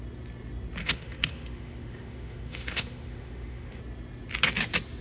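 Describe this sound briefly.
Vinyl headlight sticker being peeled and pressed down by hand onto a race car's nose: a few short crinkling, rubbing sounds.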